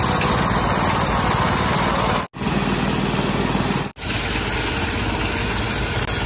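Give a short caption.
Several small petrol-engine water pumps running together at a steady drone, with water gushing from their discharge hoses as they dewater a sandbag cofferdam.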